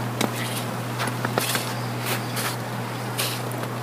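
Footsteps crunching on packed snow, about five uneven steps, over a steady low hum.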